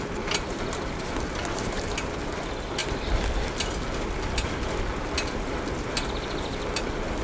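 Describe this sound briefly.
Bicycle being ridden.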